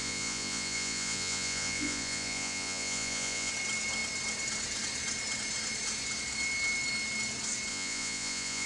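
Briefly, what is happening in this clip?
Electric stand mixer running at full speed with its balloon whisk, whipping eggs and yolks to stiff foam.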